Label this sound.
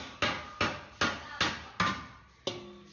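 hammer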